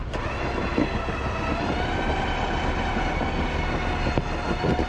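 Off-road vehicle engine held at steady revs under load, pulling on a recovery strap to free a stuck Jeep Wrangler, with a few light knocks.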